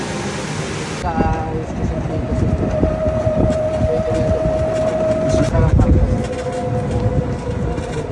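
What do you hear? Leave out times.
Riding in a moving vehicle.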